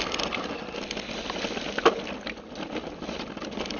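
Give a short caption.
Mountain bike riding down a rocky, loose-gravel downhill trail: tyres and frame rattling over stones with many sharp knocks.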